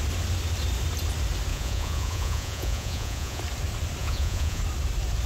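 A steady low rumble with a few faint, short wavy squeaks about two seconds in, and a couple of faint ticks.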